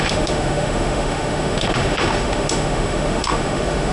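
Scattered clicks of a computer keyboard and mouse buttons, irregular, with a few close together about two seconds in.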